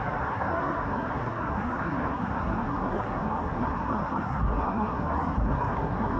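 Steady rushing background noise, with a few faint low thumps near the end.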